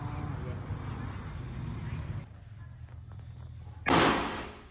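Crickets chirp in a fast, even pulse until the sound cuts off about two and a half seconds in. Near the end a handheld paper confetti firework goes off with one sharp, loud pop that dies away within about a second.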